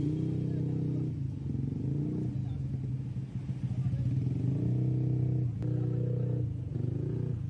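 Engines of motorcycles and cars running close by in slow, stop-and-go traffic, a steady low drone that shifts every second or two as vehicles move past.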